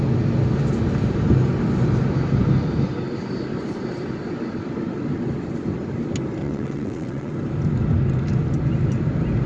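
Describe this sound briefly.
A car driving, heard from inside the cabin.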